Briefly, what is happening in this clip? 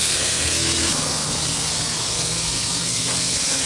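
Sliced tomatoes, chillies, shallots and garlic hitting hot oil in a frying pan on a gas burner.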